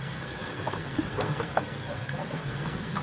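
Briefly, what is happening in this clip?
Steady low hum of the sailboat's engine running at idle, with small knocks and rubs of a mooring line being worked loose from a stern cleat.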